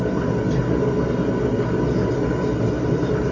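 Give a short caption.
Gas forge running with a steady, loud low rumble, with a few sharp clicks on top.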